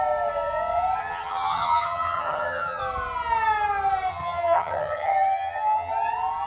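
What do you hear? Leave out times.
Several ambulance sirens wailing at once and out of step, each slowly rising and falling in pitch so that the wails overlap and cross.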